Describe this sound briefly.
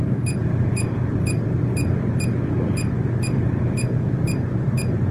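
Handheld EMF meter beeping.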